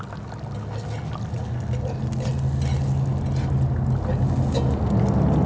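Beaten eggs frying in olive oil in a cast-iron skillet, a soft sizzle that grows louder as they set, with light clicks and scrapes of a fork stirring them from about three and a half seconds in. A low steady hum runs underneath.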